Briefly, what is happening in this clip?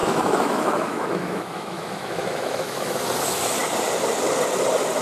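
A Gauge 1 model train runs past close by, its wheels rattling and clicking along the track.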